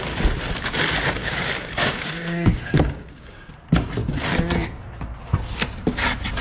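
Cardboard boxes and packaging being handled: irregular rustling, crinkling and knocks, with a brief lull and then a sharp knock a little under four seconds in.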